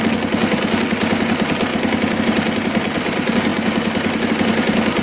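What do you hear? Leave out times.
Engine idling steadily.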